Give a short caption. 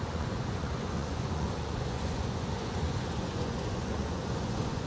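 Mountain stream rushing over rocks: a loud, steady wash of flowing water.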